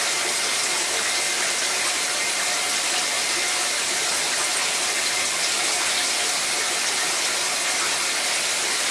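Steady, even rush of water from a running tap, unchanging throughout.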